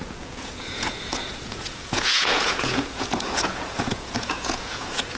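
A pointed steel blade scraping and picking at the worn leather sole and welt stitching of a cowboy boot: scattered short scratches and clicks, with a longer, louder scrape about two seconds in.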